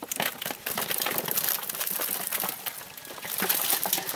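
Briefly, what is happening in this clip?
Fish poured from a metal pot into a plastic crate, flapping and slapping against the plastic, the metal and each other in a rapid, uneven patter of wet slaps and knocks.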